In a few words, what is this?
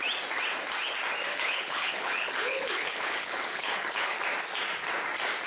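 applause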